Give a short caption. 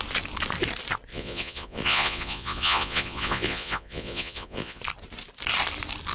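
Eating sounds.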